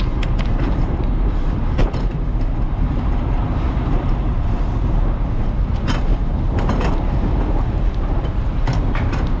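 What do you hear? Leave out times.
Steady wind rush and road noise from riding a bicycle through city streets.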